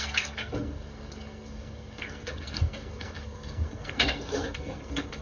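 A spatula stirring penne into a creamy soy milk and cream sauce in a frying pan: soft wet sloshing with scattered light clicks of pasta and spatula against the pan.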